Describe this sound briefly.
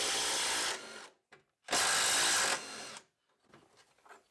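Cordless DeWalt power tool running in two steady spells.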